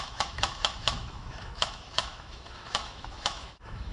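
Airsoft gunfire: about nine sharp single cracks at uneven intervals, several close together in the first second, then more spread out.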